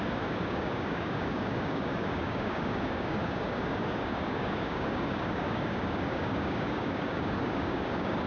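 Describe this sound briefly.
Steady, unbroken rush of Yosemite Falls running heavy with water.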